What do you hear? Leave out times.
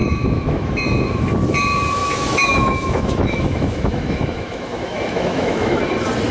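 Amtrak passenger train pulling into the station and rolling past close by, a steady rumble of wheels and cars on the rails.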